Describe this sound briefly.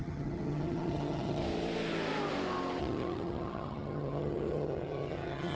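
Side-by-side rally buggy engines running under throttle on sand.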